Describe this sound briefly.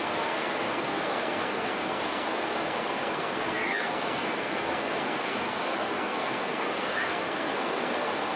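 Steady rushing of running water.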